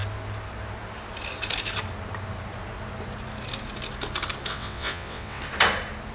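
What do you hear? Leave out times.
Freshly sharpened spoon knife slicing shavings from soft white pine.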